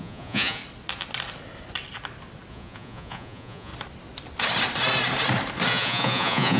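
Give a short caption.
Hands assembling a melamine-panelled cabinet box.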